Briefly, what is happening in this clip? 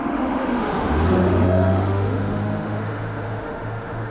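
A motor vehicle driving past.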